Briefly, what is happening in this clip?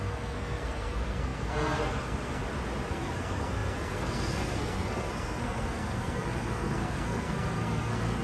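Steady mechanical hum with a faint steady tone and a low rumble.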